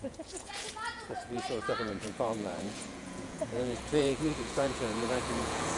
Walk Three: Homes for heroes
Plymouth, UK, October 2010